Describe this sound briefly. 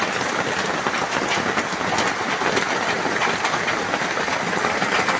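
Light rain falling steadily, a dense, even patter of drops.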